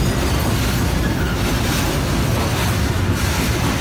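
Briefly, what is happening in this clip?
Container freight train's loaded flat wagons rolling past at close range: a steady, loud rumble of steel wheels with repeated clicks as they run over the rail joints.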